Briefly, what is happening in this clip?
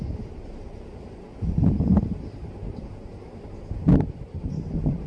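Cloth of black trousers rustling and bumping as they are handled and the thread pulled through during hand-sewing, in irregular low bursts.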